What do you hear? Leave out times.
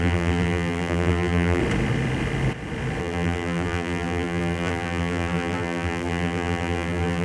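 Strong wind on a camcorder microphone over breaking surf: a steady, noisy rush.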